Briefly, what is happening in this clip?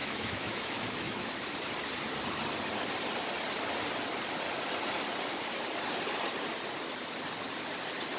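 Torrential thunderstorm rain pouring down steadily as an even hiss.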